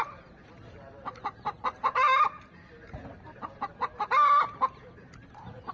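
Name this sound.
chicken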